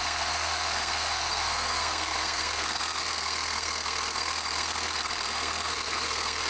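Cummins 8.3-litre inline-six diesel idling steadily, heard up close in the open rear engine bay of a school bus.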